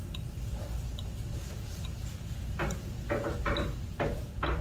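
Drops of essential oil falling from an upside-down dropper bottle into a small glass roller bottle: faint ticks, a quicker run of them from about three seconds in, roughly two a second.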